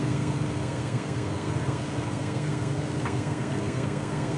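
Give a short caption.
Steady rumbling of a pot of vegetable soup at a full rolling boil on a gas burner.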